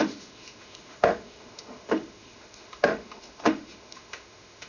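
Lathe's multi-tool turret plate being turned and set by hand, giving sharp metallic clunks roughly one a second as the tools rotate into position.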